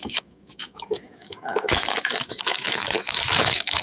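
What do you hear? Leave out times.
A foil booster-pack wrapper crinkling in the hands.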